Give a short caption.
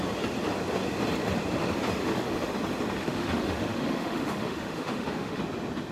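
R68A subway train pulling out of the station, wheels clicking over the rail joints with a light squeal, growing louder as it gathers speed and passes.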